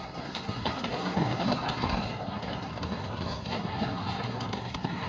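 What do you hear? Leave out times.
Caterpillar D6N crawler dozer's diesel engine idling steadily, its level rising and falling over the stretch.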